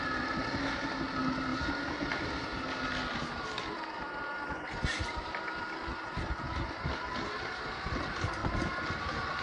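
Tamiya Knight Hauler 1/14 RC tractor truck driving with its semi trailer: the electric drive runs with a whine that slowly dips and rises in pitch as the speed changes, over the rolling rumble and rattle of the rig, with scattered sharp clicks, the loudest about five seconds in.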